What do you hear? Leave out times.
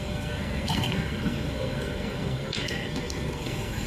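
Water dripping from a plastic water bottle into an enamel mug.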